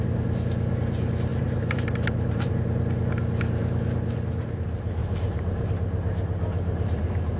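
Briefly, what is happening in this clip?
Underfloor diesel engine of a Class 222 Meridian diesel multiple unit heard from inside the coach, a steady low hum.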